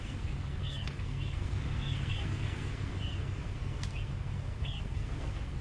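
Small birds giving short, high, arched chirps scattered through, over a faint steady low rumble.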